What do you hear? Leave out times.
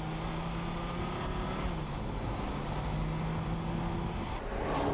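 Audi TT RS's 2.5 TFSI five-cylinder engine accelerating hard, pitch climbing and dropping back at each upshift, over steady tyre and road noise.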